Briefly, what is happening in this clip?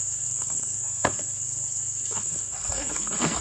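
A raft being paddled on a river: a few sharp knocks and watery splashes from the paddle.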